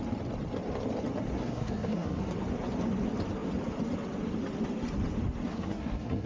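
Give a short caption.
Ride-on miniature railway train running along the track.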